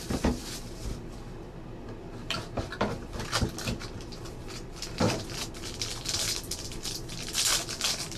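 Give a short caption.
Trading-card box and foil pack being handled on a table: scattered taps and clicks as the cardboard box is opened and the pack lifted out.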